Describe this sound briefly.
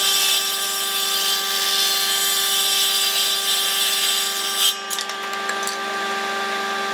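Table saw running with a steady hum, ripping strips off wooden boards in several passes. The cutting noise rises sharply while the blade is in the wood and drops back to the motor's hum between cuts.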